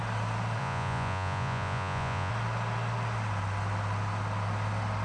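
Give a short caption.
Heavy diesel machinery engine running at a steady low hum.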